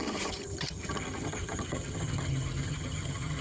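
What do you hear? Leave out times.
Small fishing boat with rod and reel being worked.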